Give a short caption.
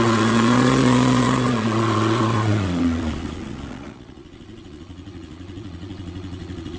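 Air-cooled engine of a KXD ATV being revved in gear, spinning its wheels.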